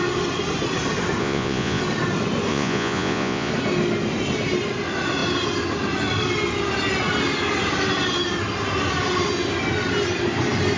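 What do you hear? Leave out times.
Freight train cars rolling past at track speed: a steady noise of steel wheels on rail, with repeated squealing tones that fall in pitch as car after car goes by, and faint regular clicks.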